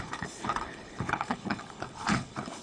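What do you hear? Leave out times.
Handling noise of a die-cast toy refuse truck: irregular clicks and knocks as it is turned over in the hand and set down on the tabletop.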